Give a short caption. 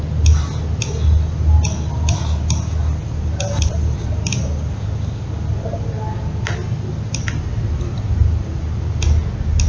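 Computer mouse clicking.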